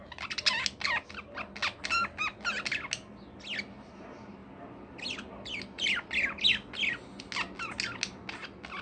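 Pet budgerigar chattering: quick strings of short chirps and squawks, about four or five a second, with a lull of a second or two about three seconds in.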